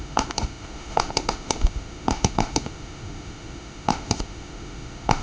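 Irregular sharp clicks, some in quick pairs, over faint room hiss.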